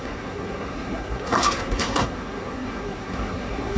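Small sheet-metal smokestack parts clinking and knocking against a steel bench fixture as they are handled and set in place: a few sharp metallic clicks with a short ring about one and a half seconds in, and another sharp one near the end. A steady hum of shop machinery runs underneath.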